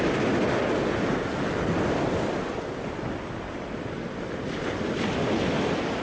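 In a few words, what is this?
ocean surf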